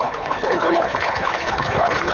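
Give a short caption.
Voices of people talking around the pitchside, no clear words.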